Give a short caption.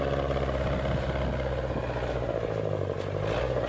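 GAZ-66 army truck's engine running under load as the truck ploughs and climbs through deep snow.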